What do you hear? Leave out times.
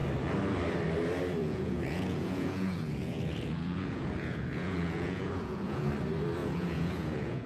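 Several pit bike engines revving up and down together as the bikes race round a dirt supercross track, their pitch rising and falling constantly through jumps and corners.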